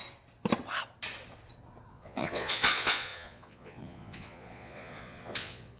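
Steel drive pins for a powder-actuated nail gun clinking and rattling as they are picked out of a cardboard box and handled, a few sharp metallic clicks with a longer clatter in the middle.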